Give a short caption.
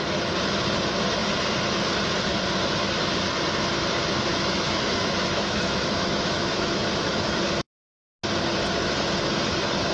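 Steady drone of idling engines with a constant hum.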